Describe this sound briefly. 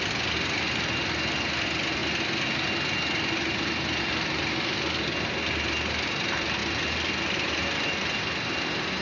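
Puffed corn snack extruder line running at full production: a loud, steady mechanical drone with a constant high-pitched whine on top.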